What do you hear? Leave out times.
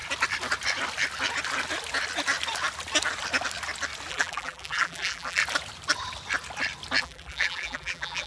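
Ducks quacking: many short, raspy calls in irregular runs, with a few brief pauses.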